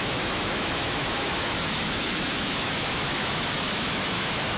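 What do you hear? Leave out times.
Steady rushing airflow noise on the microphone of a camcorder mounted on a flying RC aircraft, with a faint steady whine from its motor and propeller underneath.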